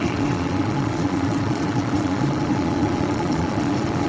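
Boat's outboard motor running steadily at low revs: an unchanging engine hum.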